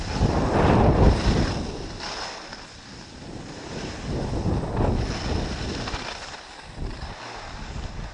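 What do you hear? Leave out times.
Skis scraping over hard-packed, tracked-up snow with wind rumbling on the microphone.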